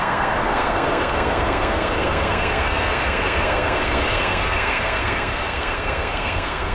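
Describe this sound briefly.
Jet engines of a Boeing 747 freighter at low power.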